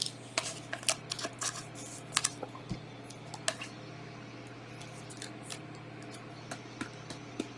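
Trading cards being flipped and slid against each other by hand: a run of soft clicks and flicks of card stock, frequent in the first half and sparser toward the end, over a faint steady hum.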